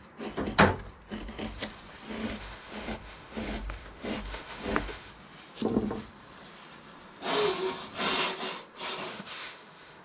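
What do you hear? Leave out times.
Cold Steel Pocket Bushman folding knife's blade cutting and scraping wood.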